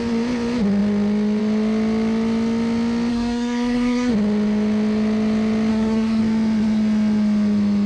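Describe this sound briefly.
Formula 3 single-seater engine heard from the cockpit under racing load.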